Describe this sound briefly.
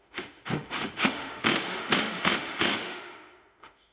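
Plastic and metal clicks, snaps and knocks as a vehicle grille and its clips are handled and fitted.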